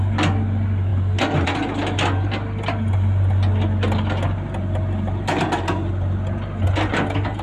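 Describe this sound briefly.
Caterpillar E70B excavator's diesel engine running steadily as the machine digs in mud, with frequent sharp knocks and clanks from the working machine.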